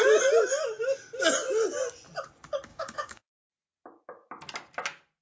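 Hearty laughter, a rapid run of repeated 'ha-ha' pulses, that cuts off abruptly about three and a half seconds in. A few short, separate bursts of sound follow near the end.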